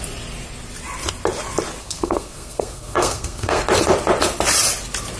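Hands pinching and pressing soft dough around the rim of a round metal baking pan, with a run of light, irregular clicks and taps as the fingers knock against the pan.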